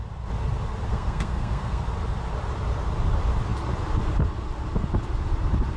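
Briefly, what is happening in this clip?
Passenger train running along the track, heard from inside a carriage at an open barred window.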